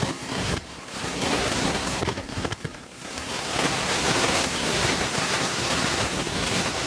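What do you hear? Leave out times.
Loud, steady hiss of static-like noise.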